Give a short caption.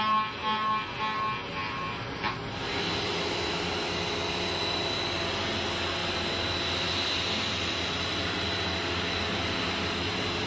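Milling cutter cutting steel in a vertical mill.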